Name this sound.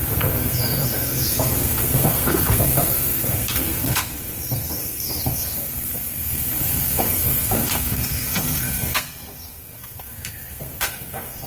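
air filter housing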